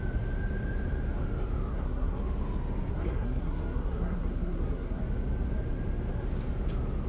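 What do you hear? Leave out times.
An emergency-vehicle siren sounds a fast yelp.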